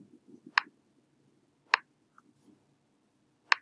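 Three short, sharp computer mouse clicks, unevenly spaced, against near silence.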